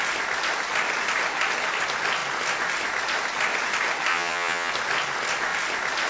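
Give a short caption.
Audience applauding.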